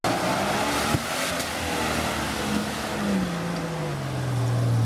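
Jeep Cherokee XJ's 4.0-litre straight-six engine running under load as the vehicle crawls across a steep slope, its revs falling steadily over the last two seconds, under a steady hiss. One sharp click about a second in.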